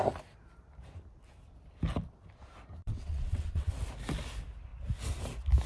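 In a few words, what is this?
dough kneading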